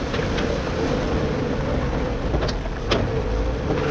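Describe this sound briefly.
Jeep engine running steadily at low speed while crawling the trail, a constant hum under rumbling noise. Low gusts of wind buffet the microphone at times.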